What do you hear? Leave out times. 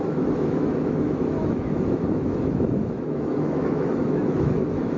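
Speedboat engines running steadily at full speed, a constant drone, with the rush of spray and wind as the hull runs through the chop.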